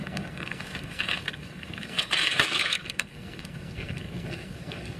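Boots crunching and scuffing on bare lake ice, with many sharp clicks and a louder crisp scrape about two seconds in.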